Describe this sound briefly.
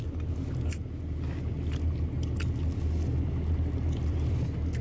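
A loud, steady low rumble, with scattered light clicks and rustles as the phone is handled and brushed by a sleeve.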